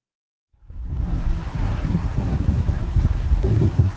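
Silent for the first moment, then about a second in the 2003 Nissan 350Z's 3.5-litre V6 exhaust comes in close to the microphone: a loud, uneven low rumble with a rushing noise like wind on the mic. The engine is running while it burns off a Seafoam treatment, smoking out the tailpipes.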